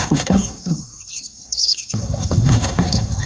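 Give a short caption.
Common myna nestlings begging with rapid, high-pitched squeaky calls throughout.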